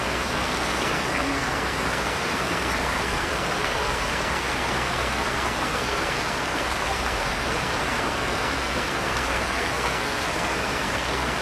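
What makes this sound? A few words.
stream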